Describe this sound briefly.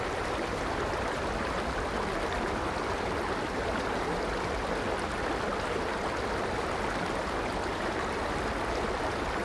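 Stream water rushing in a steady, unbroken wash, picked up close by a stereo microphone pair in Rycote baseball wind covers.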